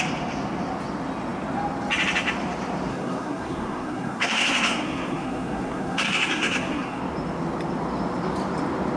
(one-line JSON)
{"title": "Oświecenia neighbourhood at dawn - Kraków, Polska - (168 BI) Eurasian Magpie", "date": "2017-06-23 16:48:00", "description": "Recording of a pretty loud Eurasian Magpie.\nRecorded with Soundman OKM on Sony PCM D100", "latitude": "50.09", "longitude": "19.99", "altitude": "253", "timezone": "Europe/Warsaw"}